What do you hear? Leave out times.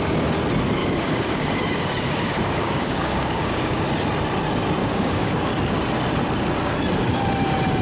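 Go-kart engines running on a track, the engine note rising and falling as the karts accelerate and slow.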